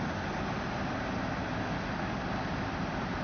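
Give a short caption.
Heavy trucks' engines running in a noisy rumble.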